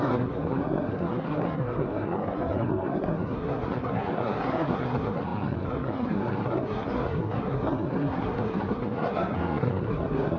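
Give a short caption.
Steady wind buffeting on the microphone of a camera on a moving electric mountain bike, mixed with tyre noise on a sandy, stony dirt road.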